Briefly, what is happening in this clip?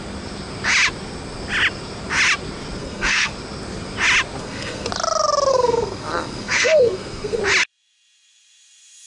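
A flock of birds, glossy starlings among them, calling close by.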